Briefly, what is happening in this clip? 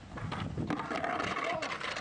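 Skateboard wheels rolling over concrete, a continuous rumble broken by a few sharp clacks of the board.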